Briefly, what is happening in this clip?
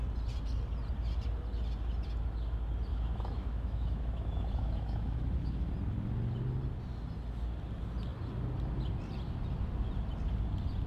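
Norfolk Southern diesel locomotives idling with a steady low rumble while the lead units move slowly up toward the parked GP38-2. Birds chirp now and then over the engine sound.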